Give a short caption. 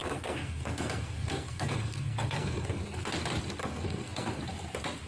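Vinegar being poured from a small plastic bottle into a larger plastic bottle, with many irregular clicks and taps from the plastic bottles being handled.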